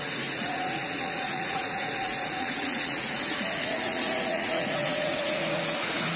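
Steady, even rush of flowing water at a mountain water source.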